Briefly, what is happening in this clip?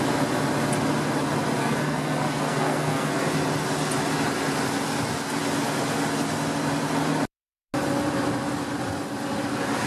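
Steady running noise inside a moving vehicle's cabin: engine and road noise with a low, even hum underneath.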